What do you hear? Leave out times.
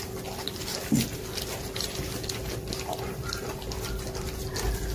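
Litter of four-week-old golden retriever puppies eating wet food from stainless steel bowls.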